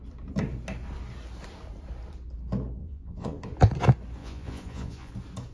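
Scattered light clicks and knocks from hands and tools handling a toggle switch as it is fitted into a metal wall box, the loudest pair about three and a half seconds in.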